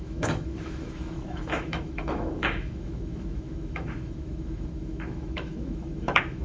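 Billiard balls clicking on a carom table: about seven separate sharp clicks and knocks, the loudest near the end, over a steady low hum.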